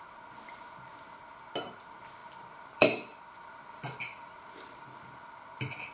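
Metal fork clinking and scraping against a ceramic plate as food is picked up: several short sharp clinks, the loudest about two and a half seconds in.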